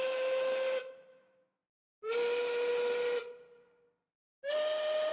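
Steam train whistle blown three times, steady blasts of about a second each with a hissing edge, each trailing off in an echo; the third blast is slightly higher in pitch.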